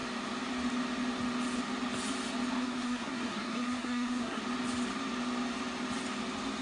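Steady electric hum of a food dehydrator running. Faint soft rustles of flour and shortening being worked by hand in a plastic bowl come and go over it.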